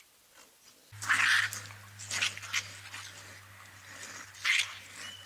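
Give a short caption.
Raccoons fighting.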